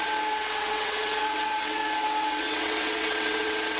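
Router spindle of a Legacy CNC machine running steadily: a faint, even whine with a few steady tones over a hiss.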